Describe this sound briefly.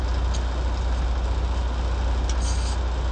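Steady low rumble of an idling truck heard inside the cab.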